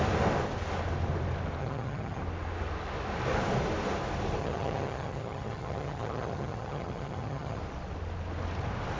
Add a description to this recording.
In the dock, Windy, Tide, Zoom H6 +Rode NT4